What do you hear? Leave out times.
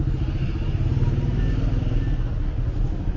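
Street traffic: a steady low rumble of motor-vehicle engines, a motorcycle among them.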